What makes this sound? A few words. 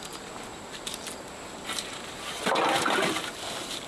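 wooden poles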